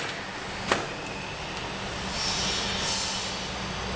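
Bamboo poles knocking twice as a bamboo roof is worked onto the posts of a bamboo frame, then a hissing rush that swells and fades over about a second and a half.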